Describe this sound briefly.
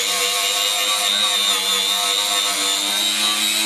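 Hand-held grinder running on a car body panel.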